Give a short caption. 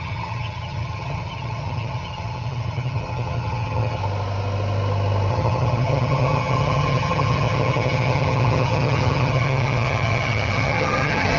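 JCB backhoe loader's diesel engine running just after being started.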